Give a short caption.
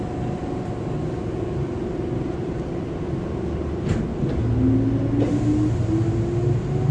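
Hankyu 7000 series electric train running, heard from inside: a steady low hum with rail rumble and a few brief rushes of noise.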